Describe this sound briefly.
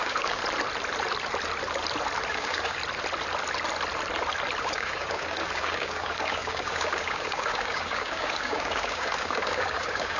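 Steady babbling and trickling of a flowing stream.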